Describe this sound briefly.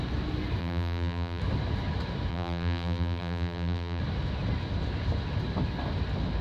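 Hankyu 7000 series electric commuter train running at speed, heard from inside the front car: a steady rumble of wheels on rail with rail-joint clatter.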